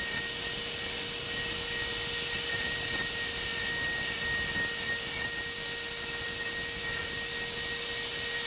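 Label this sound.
CNC router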